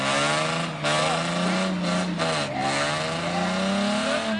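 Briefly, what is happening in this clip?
A 1999–2004 Ford Mustang convertible doing a burnout.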